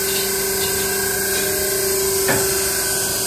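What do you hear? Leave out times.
Alloyd Brands AE go 8 Duo rotary blister sealer powered on, giving a steady mid-pitched electrical hum with fainter higher tones over it. A few sharp clicks and knocks are heard along the way.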